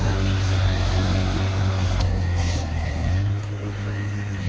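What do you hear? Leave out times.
Komatsu D30P bulldozer's diesel engine working under load while pushing soil, its note rising and falling repeatedly as each push is made.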